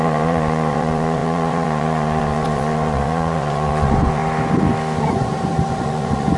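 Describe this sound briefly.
STH-10 outdoor warning siren sounding a steady alert tone, a rich multi-note sound whose pitch sinks slowly throughout while it gradually gets quieter.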